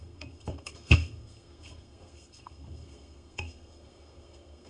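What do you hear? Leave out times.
Wooden rolling pin rolling chapati dough thin on a granite countertop: a low rolling rumble with sharp knocks at irregular intervals as the pin comes down on the stone.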